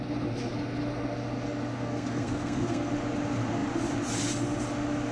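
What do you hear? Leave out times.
A 1 HP pool pump's electric motor running while it primes, a steady hum over the rush of water and air through the pump.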